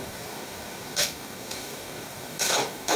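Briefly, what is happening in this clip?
A metal knife and fork clinking against a stainless steel steamer insert and a china plate: about six separate sharp clicks.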